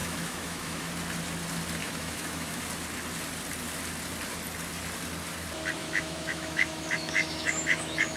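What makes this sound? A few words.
duck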